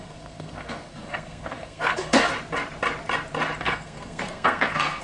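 Small metal hardware being twisted and screwed on by hand, giving irregular light clicks and taps, with a sharper click about two and a half seconds in and a few more near the end.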